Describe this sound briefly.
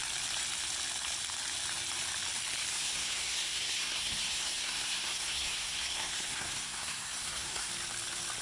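Splash pad fountain jets spraying water up from the ground and splattering onto wet concrete: a steady hiss.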